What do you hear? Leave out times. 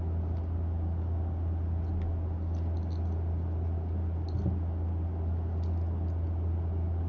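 Steady low hum of a running machine in a small room, with a few faint soft clicks over it.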